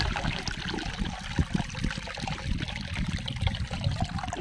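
Fish-pond water sloshing and trickling close by, with soft low thuds, as a gill net is worked by hand in the water.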